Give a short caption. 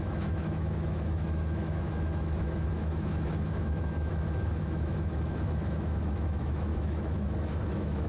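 Engine of narrow-gauge forest railway locomotive No. 142 running steadily under way, a loud, even low hum heard from inside the cab.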